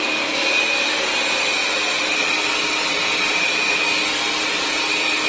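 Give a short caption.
Roidmi Eva robot vacuum running on maximum suction while sweeping and mopping: a steady fan drone with a constant high whine.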